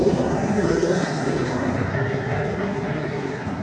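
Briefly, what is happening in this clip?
An engine idling with a steady, low, humming drone.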